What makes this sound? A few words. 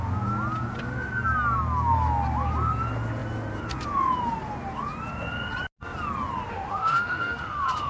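siren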